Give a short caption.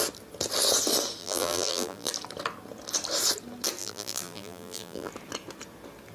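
Close-up eating of cooked hermit crab: sharp cracks and crunches of shell, with biting and chewing.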